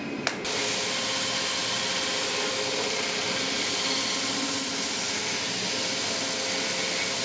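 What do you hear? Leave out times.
Belt grinder running with a steel knife blade ground against the belt, a steady grinding noise. It cuts to a low hum.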